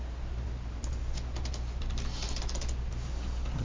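Computer keyboard being typed on: a quick run of key clicks starting about a second in.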